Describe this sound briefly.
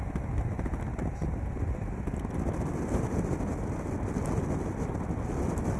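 Steady road noise at motorway speed: tyre roar and wind rushing past a moving car, heavy in the low end, with no engine note standing out.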